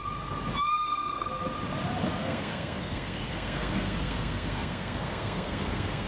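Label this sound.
steam locomotive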